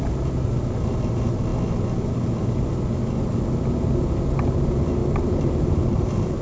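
Steady low rumble of a car's engine and tyres heard from inside the moving car, with a couple of faint clicks near the middle.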